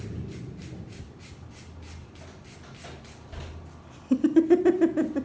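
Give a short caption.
Hair being cut and shaved off a head.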